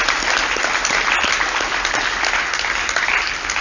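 Audience clapping in applause, a dense patter of many hands that tapers off near the end.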